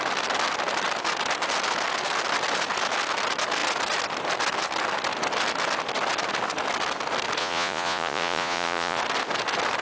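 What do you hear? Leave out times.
Passenger train running at speed, heard from an open carriage window: a loud, steady rush of wind and wheels on the rails, with wind buffeting the microphone.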